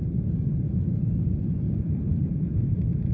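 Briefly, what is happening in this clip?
Boeing 737 cabin noise during the climb after takeoff: a steady, loud, low rumble of the engines at climb power and the rush of air, heard inside the cabin.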